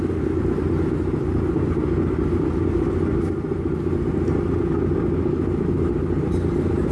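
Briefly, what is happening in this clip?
MV Surovi-9's twin six-cylinder Daihatsu marine diesel engines running steadily with a rhythmic beat while the launch is under way.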